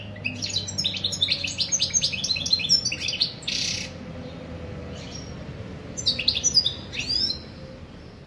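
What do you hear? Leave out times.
Male European goldfinch singing: rapid, tinkling twitters and trills in several long phrases broken by short pauses.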